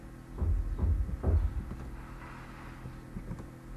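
Steady low electrical hum with a few loud, low thumps about a second in.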